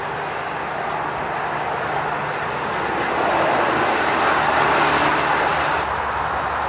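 GE C40-9W and C40-8W diesel locomotives running as they approach at low speed: a steady low engine hum under a broad rushing noise that swells to its loudest about four to five seconds in, then eases back.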